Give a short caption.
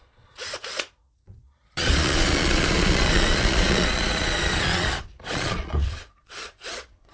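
A cordless drill bores holes through a pine board with a 15 mm Forstner bit that is not as sharp as it should be. There are short trigger blips.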